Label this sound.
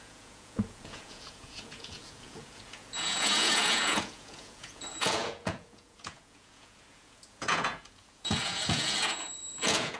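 cordless drill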